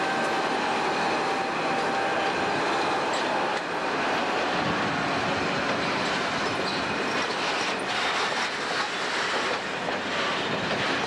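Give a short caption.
SJ T44 diesel-electric locomotive hauling a string of freight wagons at low speed.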